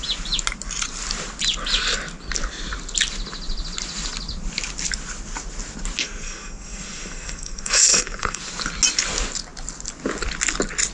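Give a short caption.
Eating at a meal: a spoon clinks and scrapes against a steel plate, with chewing and small smacks, heard as scattered short clicks.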